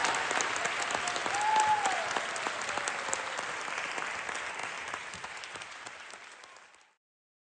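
Audience applauding, fading out over several seconds and cutting off to silence about six and a half seconds in.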